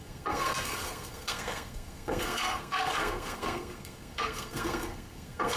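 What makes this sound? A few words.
spatula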